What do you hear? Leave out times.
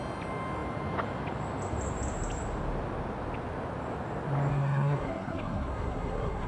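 Woodland ambience.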